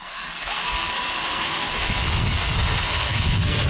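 Cordless drill running for about four seconds, driving a screw into the sheet-metal roofing tin over a window awning. It holds a steady whine, a heavier rumble builds toward the end, and it stops near the end.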